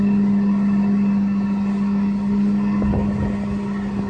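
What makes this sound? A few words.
pressure washer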